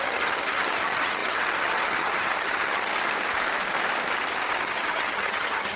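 Theatre audience applauding: a steady round of many hands clapping that starts to die down near the end.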